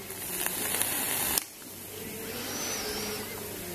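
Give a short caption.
E-liquid sizzling and hissing on a freshly wicked coil in a rebuildable dripping atomizer as the coil is test-fired.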